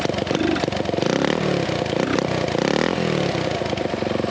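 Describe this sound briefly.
1974 Honda XL175's single-cylinder four-stroke engine running just after a kick start, freshly fired after sitting unridden for over a week. It idles steadily.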